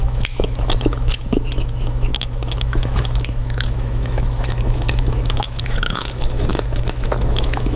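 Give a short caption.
Close-miked eating of spicy raw marinated crab: repeated biting and chewing, with crunches of crab shell. A steady low hum runs underneath.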